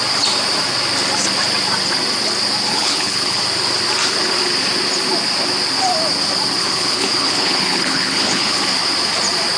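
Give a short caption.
Steady chorus of insects, a continuous high-pitched buzz, with a few small scattered clicks over it.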